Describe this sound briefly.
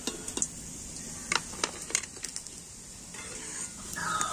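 Metal slotted spatula clicking and scraping against the wok and a plate as fried balushahi are lifted out of the oil, over a light sizzle.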